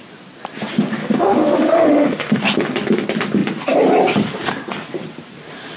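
Chihuahuas growling in play, in two spells: a longer one about a second in and a shorter one about four seconds in, with light scuffling clicks between.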